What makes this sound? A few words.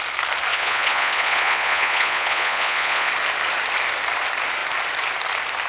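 applause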